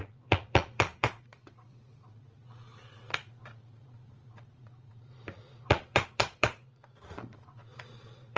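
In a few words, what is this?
hammer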